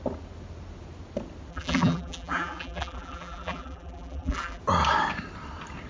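Gulps of water drunk from a plastic bottle, then a sharp knock about one and a half seconds in, and a louder short rush of noise about five seconds in.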